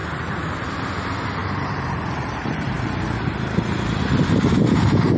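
Car driving along a road: steady road and engine noise that grows louder over the last few seconds, with wind buffeting the microphone about four and a half seconds in.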